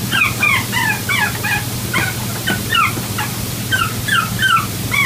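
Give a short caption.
Puppies whimpering.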